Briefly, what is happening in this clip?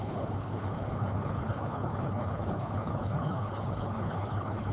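Diesel engine of a stationary High Speed Train idling, a steady low hum with no change.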